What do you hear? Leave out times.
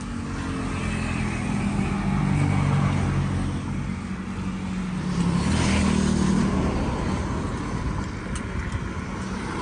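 Road traffic going by: several motor vehicles pass one after another over a steady street rumble, each swelling and fading.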